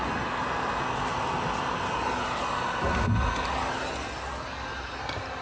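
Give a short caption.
Heat gun blowing steadily as it heats window tint film along the top edge and corners of a car door glass.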